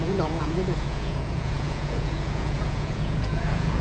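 A low steady mechanical hum from a motor, under a person's voice in the first second.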